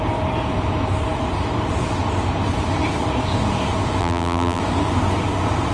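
Fukuoka City Subway 2000 series train (Hitachi GTO-VVVF inverter car) running through the tunnel between stations, heard inside the car: steady rumble of wheels and motors with a faint steady tone that fades about half a second in.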